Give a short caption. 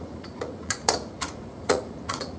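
Ratchet wrench clicking in short runs as the battery terminal nuts are tightened.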